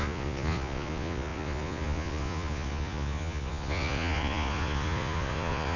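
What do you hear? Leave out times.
Road traffic on a city street: a steady rumble of passing cars.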